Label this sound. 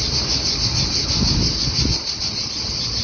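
insects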